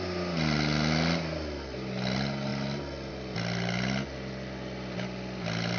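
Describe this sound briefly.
Sonalika DI-42 RX 4×4 tractor's diesel engine working hard to pull itself through deep paddy mud. Its speed repeatedly sags under the load and climbs back.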